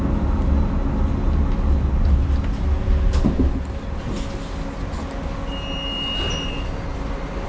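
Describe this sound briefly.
Street traffic and light-rail noise.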